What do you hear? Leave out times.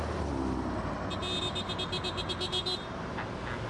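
Heavy trucks driving past with their diesel engines running, and multi-tone truck air horns sounding several times.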